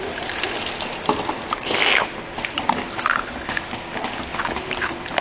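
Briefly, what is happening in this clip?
Scattered crunching, rustling and clicking noises close to the microphone.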